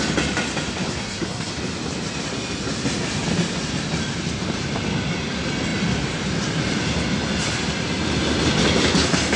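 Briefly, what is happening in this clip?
Long freight train of open-top gondola wagons rolling past: a steady wheel-on-rail rumble with clickety-clack over the rail joints, swelling louder now and then.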